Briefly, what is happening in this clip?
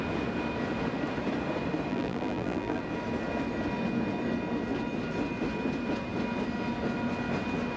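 Freight train's autorack cars rolling past: a steady rumble of wheels on rail, with several steady high ringing tones over it.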